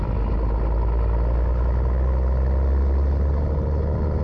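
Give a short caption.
MAN LE280B 4x4 truck's diesel engine running while driving.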